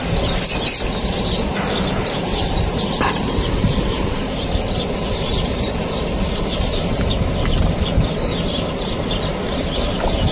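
Outdoor waterside ambience: a steady low rumble of wind with many small bird chirps throughout.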